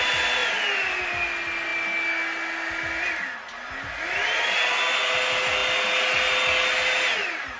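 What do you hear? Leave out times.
Revlon One-Step hair dryer brush's fan motor running with a steady whine.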